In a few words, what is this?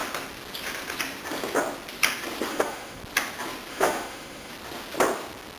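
book pages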